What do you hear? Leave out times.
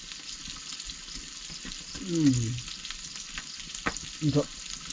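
Pieces of pork sizzling steadily in a pan over a wood fire, with small pops and crackles all through.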